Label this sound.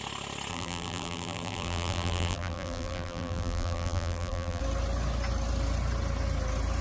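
tractor engine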